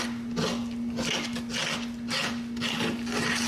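Banana bread batter being stirred by hand in a mixing bowl, the utensil scraping the bowl in rhythmic strokes about twice a second.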